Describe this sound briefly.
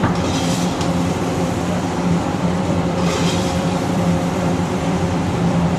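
Steady mechanical hum of a commercial kitchen's exhaust hood over the stove.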